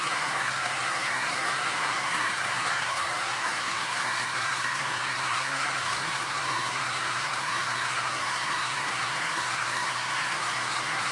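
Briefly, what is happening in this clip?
Kawasaki Vulcan 900's V-twin engine idling steadily, its note shifting slightly a few times.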